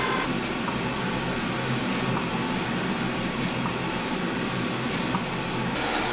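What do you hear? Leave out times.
Epson Stylus Pro 4900 large-format inkjet printer running a print.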